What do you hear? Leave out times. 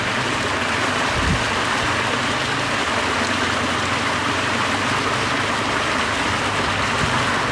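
Water of an ornamental cascade fountain pouring in a sheet over a stone wall and splashing into a shallow channel: a steady rush and splash. A few soft low thumps come through now and then.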